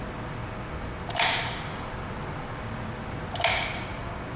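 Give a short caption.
Manual dual-cartridge adhesive dispensing gun clicking as its trigger is squeezed to push out two-part solid surface adhesive.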